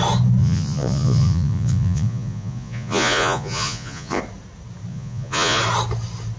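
A boulderer's sharp, forceful exhalations on hard moves: three short breaths about three seconds apart, over a faint low hum. A single sharp knock against the rock comes between the second and third breaths and is the loudest sound.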